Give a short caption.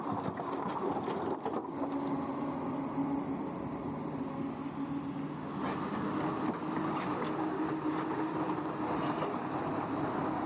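Komatsu PC200 crawler excavator's diesel engine running steadily under work, with scattered metallic clanks and knocks.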